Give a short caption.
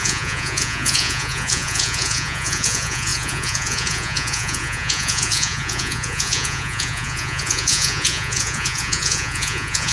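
Rain falling steadily.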